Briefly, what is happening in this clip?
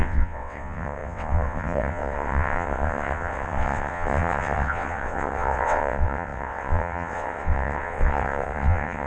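Muffled, churning water noise recorded by a camera held underwater, with irregular low thumps and faint clicks throughout.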